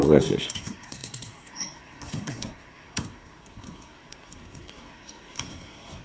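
Irregular keystrokes on a computer keyboard, with a few mouse clicks, as a new search word is typed.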